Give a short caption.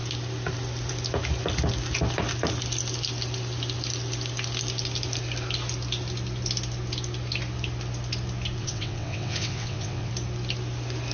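Salmon fillets frying in hot oil in a nonstick skillet: a light sizzle with scattered crackling pops, over a steady low hum.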